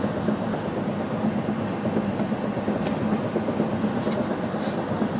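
Car driving along, its steady road and engine noise heard from inside the cabin, with a low hum.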